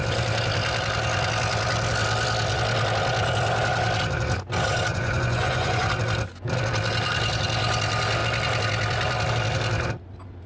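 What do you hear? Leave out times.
Scroll saw running, its fine blade reciprocating as it cuts thin wood along a pattern line.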